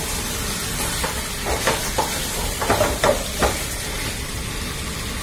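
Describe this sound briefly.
Chicken and spice masala sizzling in oil in a kadai while a spatula stirs and scrapes it, in the slow kosha frying stage. A steady sizzle runs under scattered spatula scrapes and clinks on the pan.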